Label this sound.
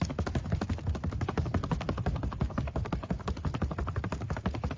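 horse hooves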